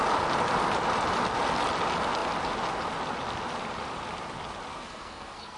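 Wind rushing over the microphone, a steady rushing noise that slowly dies away over several seconds.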